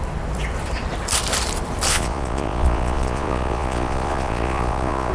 Dablice cemetary
magpies in the high trees of the cemetary in Dablice disctric, 27 December 2009
Prague-Ďáblice, Czech Republic